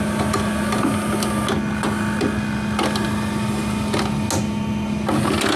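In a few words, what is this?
hum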